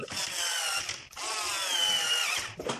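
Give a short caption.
Cordless drill-driver driving screws into a door lock's faceplate: a few short trigger blips.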